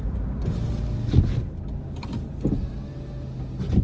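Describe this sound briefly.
Road and engine noise inside a moving car.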